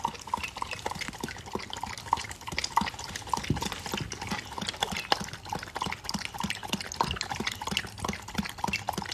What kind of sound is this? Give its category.
Sound effects > Animals